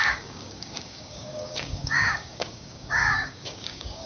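A crow cawing three times: once at the start, again about two seconds in, and once more just after three seconds, each caw short and arching in pitch.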